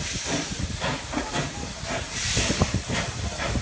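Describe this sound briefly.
GWR 14xx 0-4-2 tank engine No. 1450 pulling its auto train away from a station, with repeated exhaust chuffs and hissing steam as the coaches roll past.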